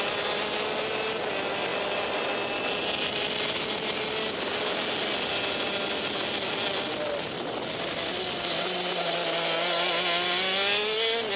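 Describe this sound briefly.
TM K9C 125cc two-stroke shifter kart engine at racing speed, heard from on board. It revs up through its six-speed gearbox with a quick drop in pitch at each upshift, climbs steadily through one long stretch, and falls away when the throttle eases for corners.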